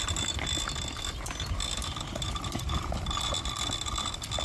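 Folding wagon rolling over concrete pavement, its wheels and frame rattling with many small irregular clicks and ticks over a low rumble.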